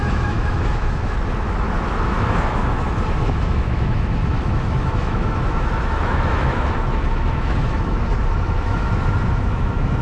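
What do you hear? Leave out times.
Steady rush of street traffic and wind noise heard from a moving bicycle, with no clear single event.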